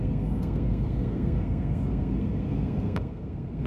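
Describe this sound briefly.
Airbus A320 cabin noise on the landing approach.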